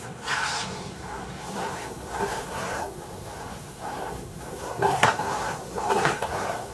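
Wooden spatula stirring a thin milk, butter and egg mixture in a steel saucepan: repeated uneven scraping and sloshing strokes, about one or two a second. A sharp knock comes right at the start.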